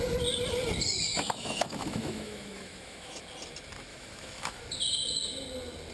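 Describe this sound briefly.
Electric go-kart running flat out on an indoor track, heard from onboard: motor whine and tyre noise on concrete, with a few sharp knocks and two short high tyre squeals through the corner.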